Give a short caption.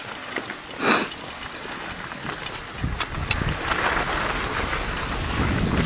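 Skis sliding over packed piste snow, with wind buffeting the microphone.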